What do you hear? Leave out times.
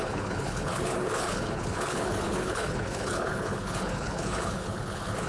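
Bench drill press running, its twist bit cutting a starter hole into a black plastic enclosure.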